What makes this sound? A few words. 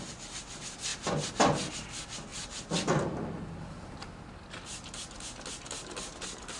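rag wiping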